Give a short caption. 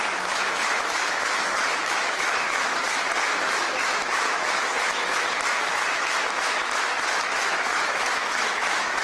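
Theatre audience applauding, a dense sustained clapping.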